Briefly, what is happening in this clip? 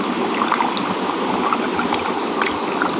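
Shallow seawater trickling and splashing over shoreline rocks, a steady wash of small splashes and crackles.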